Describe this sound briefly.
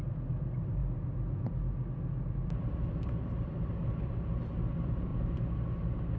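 Vehicle moving along an open road: a steady low rumble of road and running noise with a faint constant whine.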